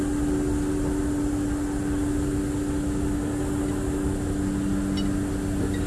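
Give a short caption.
Heavy diesel truck engine idling, with a steady machinery hum of two held tones.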